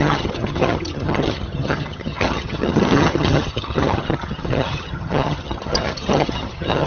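Footsteps crunching on loose river stones, an irregular run of crunches and knocks.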